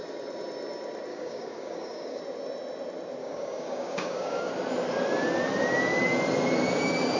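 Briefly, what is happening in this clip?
GR180 model turbojet engine going through a start on diesel fuel.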